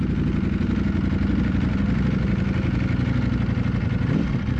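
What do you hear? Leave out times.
Racing motorcycles passing at speed on a track.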